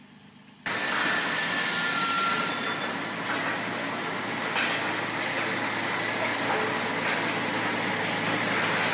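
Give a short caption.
Mini excavator's diesel engine running, much quieter through a long middle stretch.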